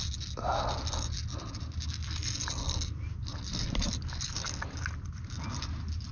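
A hook and soft-plastic lure being worked out of a striped bass's mouth by hand on wet rock. Irregular small scrapes, clicks and crunches.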